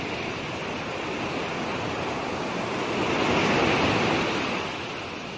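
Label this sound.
ocean waves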